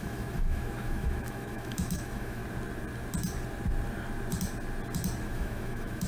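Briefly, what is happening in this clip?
Irregular clicking of a computer keyboard and mouse, over a faint steady hum.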